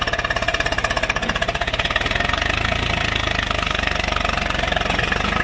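Swaraj tractor's diesel engine labouring under load as it drags a loaded trolley out of deep sand. Its regular pulsing gives way to a steadier, slightly louder sound about two seconds in.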